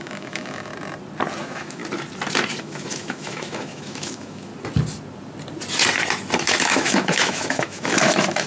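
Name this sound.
paper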